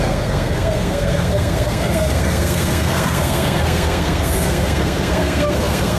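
Outdoor street ambience: a steady low rumble with faint, indistinct voices of people standing along the road.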